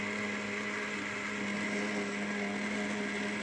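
Countertop electric blender running at a steady speed with a constant motor hum, blending a full jar of juice.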